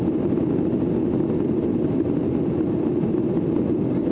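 Steady cabin drone of a Boeing 737-800 heard from inside the passenger cabin as it climbs through cloud: the CFM56-7B engines and airflow blend into an even, low rushing noise with no change in level.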